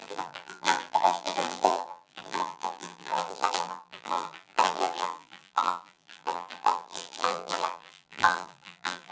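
Small plastic cups clattering and knocking as a dog picks them up in its mouth one by one and they are taken from it: a busy run of quick clicks and taps.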